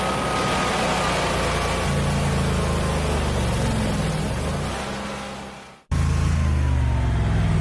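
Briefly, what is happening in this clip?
A 22 kW Generac standby generator's engine running under load, its pitch sagging and rising again and again as the speed wavers: the underspeed condition that trips the generator's alarm.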